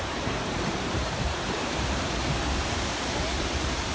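Steady rushing noise of the Arkansas River's whitewater rapids mixed with wind buffeting the microphone, over a steady low rumble.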